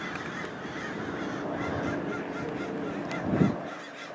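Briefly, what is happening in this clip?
Birds calling repeatedly over a steady low hum.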